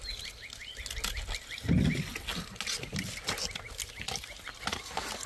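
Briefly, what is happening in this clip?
Scattered light knocks and clicks from someone handling the small metal-framed hatch of a concrete animal shelter.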